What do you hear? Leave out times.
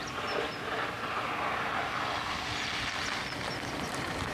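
Steady wind rumble on the microphone with the sound of a vehicle on the road, and a few faint clicks.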